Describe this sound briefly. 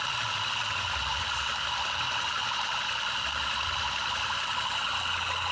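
Steady background noise: an even hiss with a low rumble underneath that swells and fades, and no distinct sounds standing out.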